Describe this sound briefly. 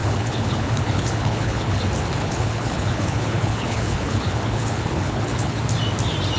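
Light rain falling, with scattered drop ticks over a steady low hum.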